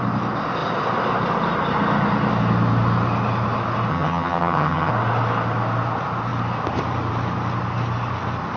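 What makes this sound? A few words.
engine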